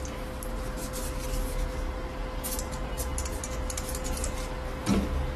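Light clicking and scratching of small tools being handled on a workbench, in irregular clusters, with one louder knock about four and a half seconds in, over a steady low hum.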